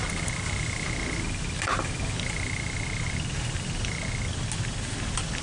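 A single sharp plastic click about one and a half seconds in as the lid and dome are lifted off the enclosure, with a couple of faint ticks near the end. Under it runs a faint high whine that comes and goes.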